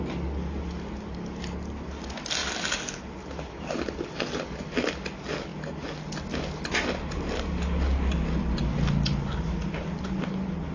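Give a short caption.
Close-miked bites into crispy fried chicken, the breading crunching and crackling, with chewing between the bites.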